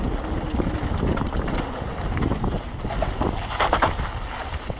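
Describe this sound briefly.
Wind buffeting a GoPro Session 5 action camera's microphone while a Trek Session 9.9 downhill mountain bike rattles and clatters over a rough trail at speed, with a steady low rumble.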